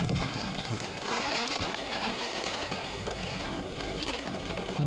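Rain on a moving car, with a steady hiss of wet road noise beneath it.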